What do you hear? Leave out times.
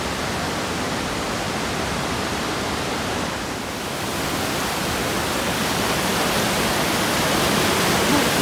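River water rushing and churning over rock ledges and through a rock channel.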